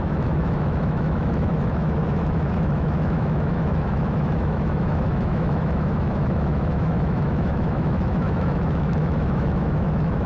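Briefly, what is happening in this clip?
Go-kart engines running steadily, a constant low drone with no revving up or down.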